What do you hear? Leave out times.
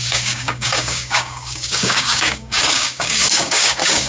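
Sheets of paper rustling and sliding as a stack of journal pages is handled, in irregular light strokes.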